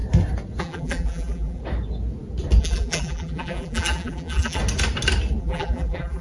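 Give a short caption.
Metal garage door bracket knocking, clinking and scraping against the fibreglass door panel as it is pushed and worked into place behind the top cross bar. The sounds are irregular.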